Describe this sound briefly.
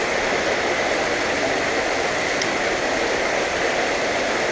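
Steady, even rush of flowing water at a creek spillway.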